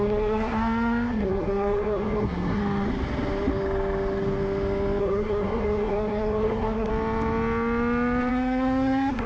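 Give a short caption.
Kawasaki Z H2's supercharged 998 cc inline-four accelerating hard, heard from the rider's seat: its pitch climbs steadily and drops each time it shifts up.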